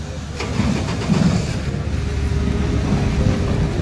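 Ram 3500's Cummins 6.7-litre inline-six turbo-diesel running under load as the truck pushes heavy slush with its snowplow: a steady low rumble that grows louder about half a second in.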